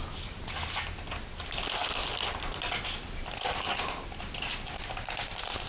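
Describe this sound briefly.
Fingers flipping baked, battered cauliflower pieces on a parchment-lined baking sheet: soft crinkling of the parchment paper and a run of small, quick clicks as the pieces are turned and set down.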